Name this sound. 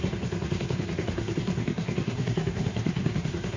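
motorcycle engine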